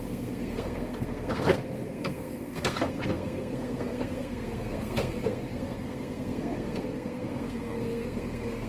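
Diesel engine of an excavator running steadily while it digs, with a few sharp knocks and clanks from the bucket and arm working the earth.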